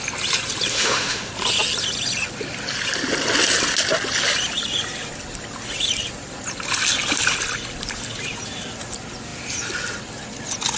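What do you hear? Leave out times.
Water splashing and trickling in a few short bursts.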